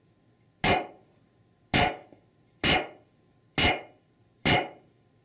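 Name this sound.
wood block impact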